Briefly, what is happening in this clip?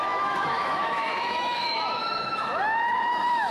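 A school audience cheering and shouting, with many high-pitched screams and whoops overlapping, loud and sustained.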